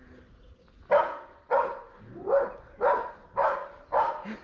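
A dog barking repeatedly: seven loud barks about half a second apart, starting about a second in.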